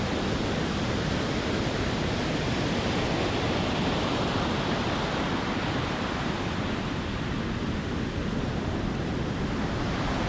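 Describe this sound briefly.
Heavy ocean surf breaking and washing up a beach: a continuous rush of water that slowly swells and eases as the waves come in.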